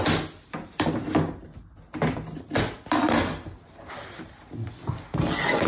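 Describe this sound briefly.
Claw hammer knocking laminate floorboards into place against a wooden tapping block: scattered knocks and thuds.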